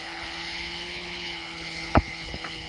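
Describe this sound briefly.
Two-stroke chainsaw engine running at high revs.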